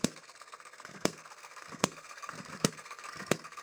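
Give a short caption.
Quarter-scale single-cylinder hit-and-miss engine (Philip Duclos design, 1-inch bore and stroke, spark-ignited, on Coleman lantern fuel) running unloaded.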